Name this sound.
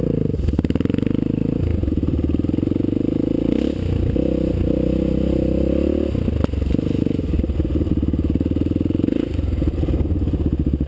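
motorcycle engine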